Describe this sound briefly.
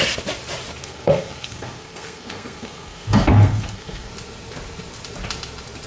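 Kitchen handling noises: scattered clicks and knocks of utensils and dishes.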